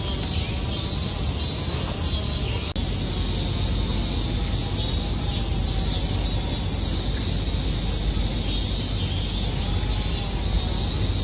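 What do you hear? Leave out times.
Cicadas buzzing steadily in a high, continuous chorus.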